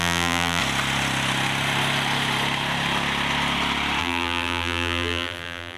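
Quad bike engine running steadily as the quad pulls away, dropping off sharply about five seconds in.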